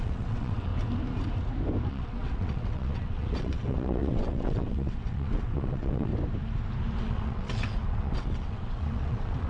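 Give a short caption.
Wind buffeting the microphone of a moving bicycle, a steady low rumble, with street traffic noise underneath.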